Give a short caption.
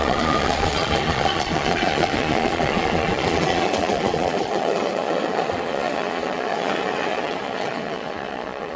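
Subway train horn sounding five blasts in a long-long-short-long-short pattern.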